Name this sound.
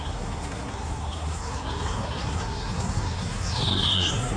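songbird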